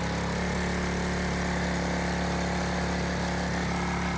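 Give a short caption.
Small 6.5 hp outboard motor running steadily, driving the boat along.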